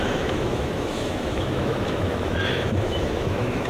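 A steady low rumbling noise of air buffeting a microphone held close.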